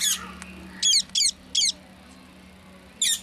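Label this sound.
parakeet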